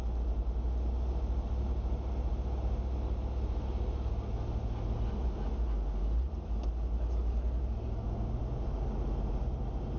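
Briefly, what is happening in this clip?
Land Rover Discovery 2 driving slowly on beach sand in low range, heard from inside the cabin: a steady low engine drone and rumble.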